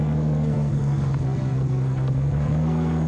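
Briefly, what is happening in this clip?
Fourth-generation Toyota Supra's straight-six engine running steadily at the exhaust tip.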